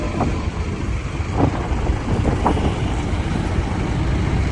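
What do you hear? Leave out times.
Steady low outdoor rumble.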